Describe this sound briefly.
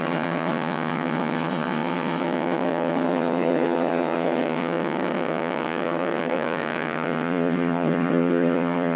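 Two North American T-28 Trojans' radial engines and propellers droning past in formation.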